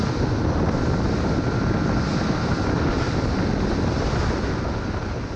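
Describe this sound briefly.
Fishing boat running at speed: wind buffeting the microphone over the rush of water and a steady engine drone.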